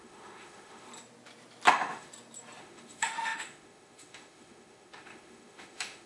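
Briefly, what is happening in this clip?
Irregular clicks, knocks and light clatter as the shaft sections of a Garrett Ace 350 metal detector are handled and fitted back together.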